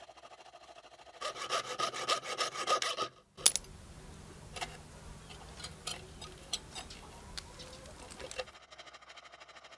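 Jeweller's saw cutting a spoon-lure blank out of thin metal sheet, with fast strokes of about five a second for a couple of seconds. A sharp click follows, then quieter scraping with scattered ticks, and near the end a faint quick sawing rhythm.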